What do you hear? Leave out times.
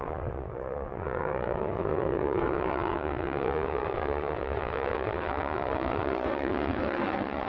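An airplane flying past at an airshow.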